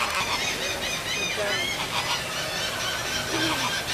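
A flock of flamingos and gulls calling together: a continuous chorus of overlapping goose-like honks and short squawks from many birds at once.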